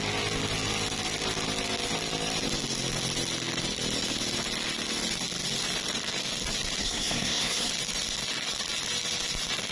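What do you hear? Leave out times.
Stick (shielded metal arc) welding: the arc of a flux-coated electrode crackling and sizzling steadily as it runs a horizontal fillet weld on rusty steel plate.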